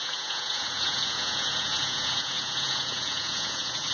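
Marinated chicken legs deep-frying in hot oil in a pan: a steady, dense sizzle of bubbling oil.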